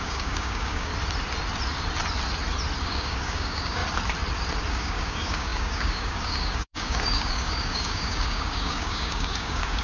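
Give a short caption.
Steady forest ambience.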